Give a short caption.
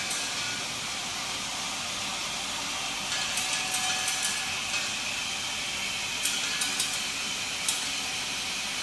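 Tablet-processing machine running on large flat tablets.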